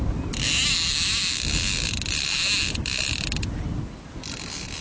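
Fishing reel whirring and clicking as a hooked pike is played on the bent rod, in one strong burst of about three seconds starting half a second in and a fainter one near the end.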